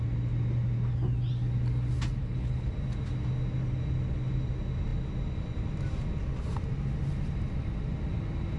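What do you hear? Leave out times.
Steady cabin rumble inside an Airbus A320-family airliner on the ground before takeoff.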